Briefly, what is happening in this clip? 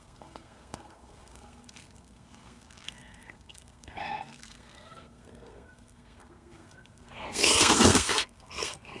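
Mukbang eating sounds: small clicks and handling noises as instant noodles are lifted with chopsticks.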